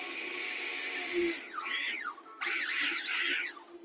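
Electric drill boring into hardwood. Its motor whines steadily for about two seconds, then runs in two short trigger bursts whose pitch rises and falls as the bit, ending with a countersink, cuts into the wood.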